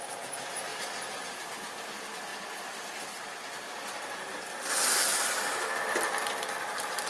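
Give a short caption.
Model railway locomotives and wagons running on sectional track: a steady whirring rattle of motors and wheels on the rails.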